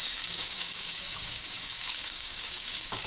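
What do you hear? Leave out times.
Chopped onion sizzling steadily in hot oil with cumin and mustard seeds in a frying pan.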